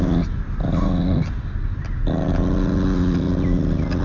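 Chihuahua growling at being kissed, in sustained growls with short pauses: one ends just after the start, a short one comes about a second in, and a long one runs from about two seconds in.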